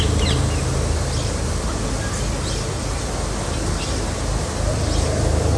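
Open-air ambience: a steady low rumble, a faint murmur of voices, and a few short, high bird chirps.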